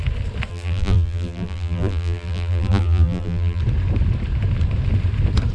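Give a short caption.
Wind buffeting the microphone of a camera mounted on a moving mountain bike. Underneath are the bike's knobby tyres rolling over a dirt trail and scattered clicks and knocks as it goes over bumps.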